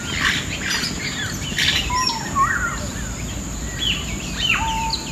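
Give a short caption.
Many birds chirping and whistling at once: short rising and falling whistled calls that overlap without a break, over a steady high-pitched tone.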